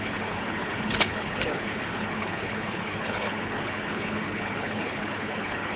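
Ambience of an open football stadium during a training session: a steady wash of background noise with a low hum, and a couple of faint knocks and a distant call just over a second in.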